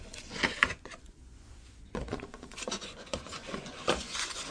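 Hands handling a die-cast and plastic toy vehicle and its box: small clicks, knocks, scrapes and rubbing of the toy parts and cardboard against a wooden tabletop, with a short lull about a second in.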